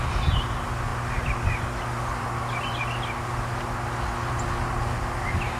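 Outdoor ambience: brief high bird chirps every second or two over a steady low hum.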